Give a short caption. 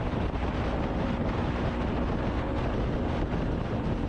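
Yamaha R25 sport bike's parallel-twin engine running while riding, its pitch slowly falling and rising with the throttle. Heavy wind noise on the microphone runs under it.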